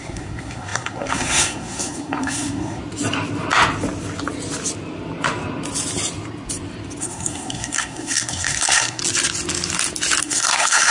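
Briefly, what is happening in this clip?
Hands opening a cardboard chocolate box and its wrapping.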